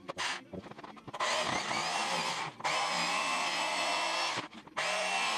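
Jigsaw cutting plywood. After a brief burst about half a second in, the saw runs from about one and a half seconds in, in three stretches broken by short pauses, its motor whine wavering in pitch as it cuts.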